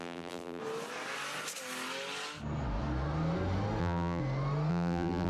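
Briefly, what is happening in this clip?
Drift cars sliding at full throttle: engines revving hard, climbing and dropping in pitch, with tyre screech.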